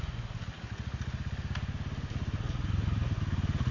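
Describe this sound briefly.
Dirt bike engine running at low throttle on a rocky downhill trail, its sound rising and falling in quick regular surges, with gravel crunching under the tyres.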